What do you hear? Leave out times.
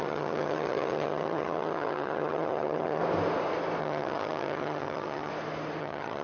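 Boeing 737-800's CFM56-7B jet engines running at taxi power as the airliner moves along the runway.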